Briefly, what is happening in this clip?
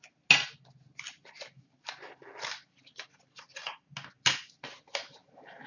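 Handling noise from a cardboard trading-card box being opened by hand: a run of irregular crackles, rustles and taps as the box is pulled apart and the cards are taken out.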